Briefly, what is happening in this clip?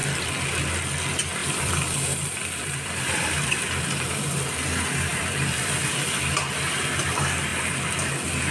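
Cauliflower and potato pieces sizzling in a steel kadhai while a metal spatula stirs and scrapes them, with scattered ticks of metal on the pan. A steady low hum runs underneath.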